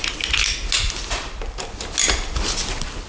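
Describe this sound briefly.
Small steel parts and hand tools clicking and clinking as they are handled and picked from a metal parts tray.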